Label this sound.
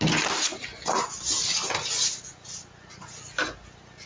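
paper handling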